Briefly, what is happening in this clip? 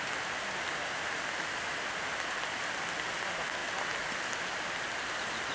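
Steady outdoor background hiss with a few faint ticks scattered through it.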